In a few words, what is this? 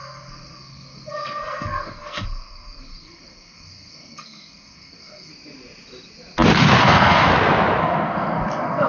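rifle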